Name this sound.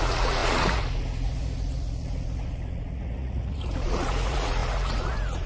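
ocean waves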